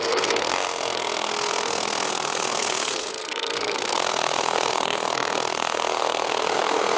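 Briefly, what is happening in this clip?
Minibike's small engine running under steady throttle, heard from the bike while riding, with a broad rushing noise.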